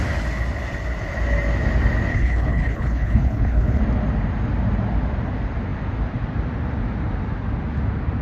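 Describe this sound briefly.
GWR Class 800 Intercity Express train passing at speed on the main line.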